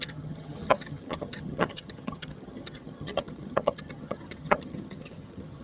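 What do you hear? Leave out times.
Irregular metallic clicks and clinks of tools and fittings being handled in a car's engine bay.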